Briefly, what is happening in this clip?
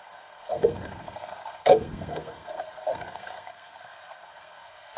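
Cookware handling: a pan of freshly popped popcorn and its glass lid knocked, lifted and set down, with several separate thuds.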